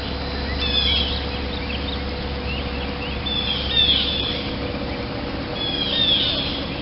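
Small birds chirping in three short bursts of quick, falling notes, about a half, three and a half and six seconds in, over a steady low outdoor rumble.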